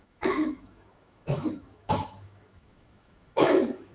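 A person coughing: four short, separate coughs spread unevenly over a few seconds.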